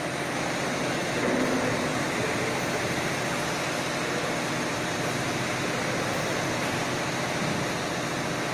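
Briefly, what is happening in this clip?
12x2 automatic cup sealing machine with its conveyor running: a steady mechanical whir and hiss.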